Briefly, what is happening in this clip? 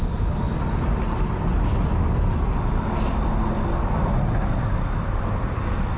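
Steady rumble of highway traffic.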